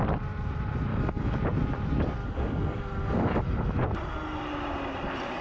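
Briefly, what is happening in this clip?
Electro&Co 'One' electric motor on a modded Razor MX650 dirt bike whining as it rides, run at only about 3 kilowatts.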